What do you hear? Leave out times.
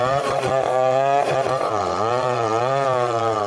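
Two two-stroke chainsaws, a Stihl MS 381 among them, running together while ripping a large trembesi log lengthwise. Their engine pitch keeps rising and falling as the chains load up in the wood and rev free.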